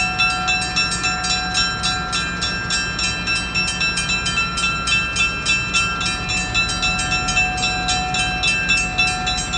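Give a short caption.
Railroad crossing signal display activated.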